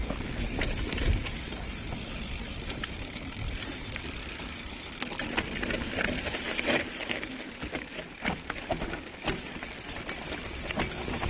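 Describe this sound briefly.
Mountain bike rolling down a dirt trail: a steady low rumble with frequent irregular clicks and rattles as the bike goes over bumps.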